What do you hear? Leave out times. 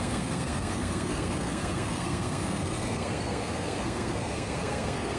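Mountain river rapids: whitewater rushing over boulders as a steady, full rush of water.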